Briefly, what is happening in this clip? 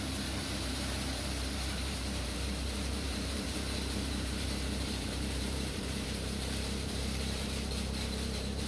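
Electric-motor-driven combined hammer mill and disk mill running steadily while grinding charcoal into powder.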